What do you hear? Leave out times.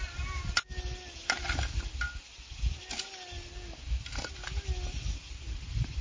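Farm animals bleating, several short calls with a wavering pitch, over a low rumble and a few sharp clicks.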